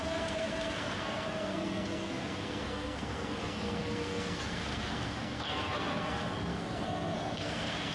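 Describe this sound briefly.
Ice rink ambience during a hockey drill: a steady low rumble and hum filling the arena.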